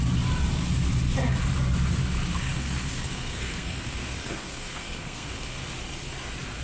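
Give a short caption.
Kitchen tap running into a pan of cut green banana pieces as they are rinsed and turned by hand, a steady splashing hiss that starts and stops abruptly.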